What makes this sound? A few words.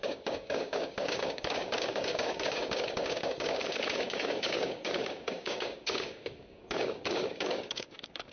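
gunfire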